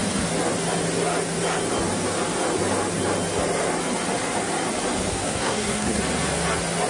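Pressure-washer jet spraying steadily into the opened outdoor unit of an air conditioner, water hissing against its metal parts as the unit is washed.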